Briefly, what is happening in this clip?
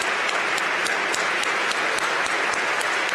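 Sustained applause from a large audience, steady throughout.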